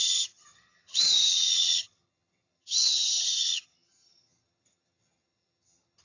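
Three loud blasts on a whistle, each about a second long, a steady shrill tone that sags slightly in pitch at the end of each blast. The blasts come roughly two seconds apart, and the last ends about halfway through.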